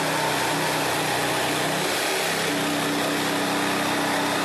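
Corded electric jigsaw cutting through a pine board wall, running steadily under load, with its motor pitch shifting a little about two seconds in. It is cutting out the opening for an electrical box and is just breaking through.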